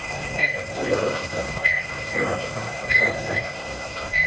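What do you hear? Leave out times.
Bedside patient monitor beeping in time with the patient's heartbeat.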